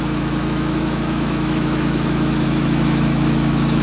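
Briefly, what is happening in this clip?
Wood-Mizer LT15 Wide portable band sawmill running steadily under load as its band blade saws through a pine cant.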